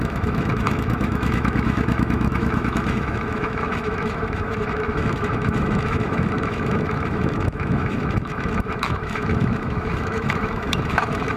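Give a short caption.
A motor-vehicle engine running steadily, with a few short clicks late on.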